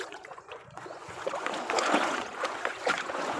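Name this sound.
fishing net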